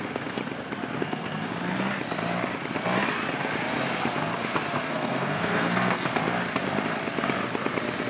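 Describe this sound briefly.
Trials motorcycle engines revving and blipping as they are ridden slowly through a section, the pitch rising and falling with each throttle opening.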